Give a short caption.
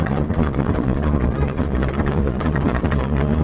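Wooden roller coaster train being hauled up the chain lift hill: a steady low rumble of the lift chain with rapid clacking of the anti-rollback dogs.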